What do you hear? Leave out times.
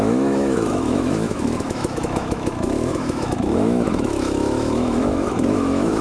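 Dirt bike engine heard close up from the rider's own bike, revving up and down over and over in short throttle blips while crawling over rocky trail.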